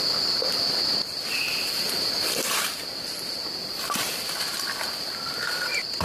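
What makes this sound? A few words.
insects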